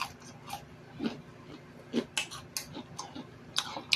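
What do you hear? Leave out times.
A person chewing a mouthful of crunchy chips: faint, irregular crunches and mouth clicks.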